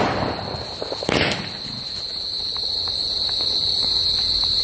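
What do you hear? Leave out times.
Ajanta 'Ben 10' ten-shot fancy sky-shot firework cake firing.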